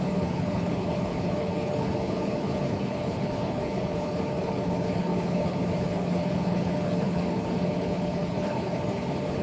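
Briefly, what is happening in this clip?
Steady drone inside a parked airliner's cabin: ventilation and aircraft machinery with a few steady hum tones.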